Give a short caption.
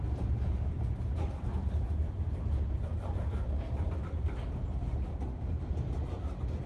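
Freight train cars (covered hoppers, coil cars and a flatcar) rolling past on the near track: a steady low rumble with irregular clicks of steel wheels over the rail joints.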